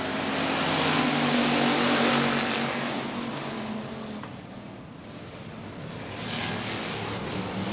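A pack of factory stock dirt-track race cars at full throttle on the restart after a caution. Their engines swell to a peak about one and a half to two and a half seconds in, fade, then build again near the end as the cars come back around.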